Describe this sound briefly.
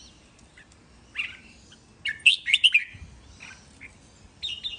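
Red-whiskered bulbul singing.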